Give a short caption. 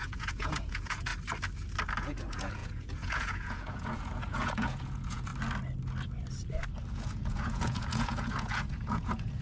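A blue crab being shaken out of a crab net's mesh into a bucket: irregular rustling and clicking of net and shell against the bucket, over a steady low rumble.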